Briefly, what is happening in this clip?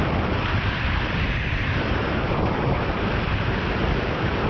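Wind blowing across the microphone: a loud, steady rumbling rush that swells and eases a little without a break.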